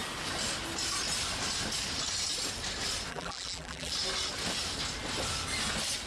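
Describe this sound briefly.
Freight train wagons rolling past on the rails in a steady rumble.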